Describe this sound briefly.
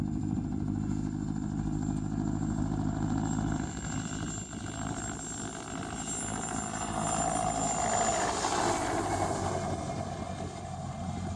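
Mil Mi-2 helicopter in flight, its main rotor and twin turboshaft engines running with a steady whine.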